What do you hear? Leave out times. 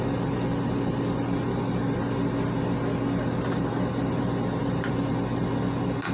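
Scattered clicks and taps of makeup containers and plastic cases being handled, in small clusters, over a steady low hum.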